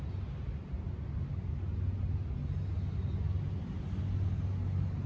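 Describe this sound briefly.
A machine running with a steady low drone and a constant hiss over it.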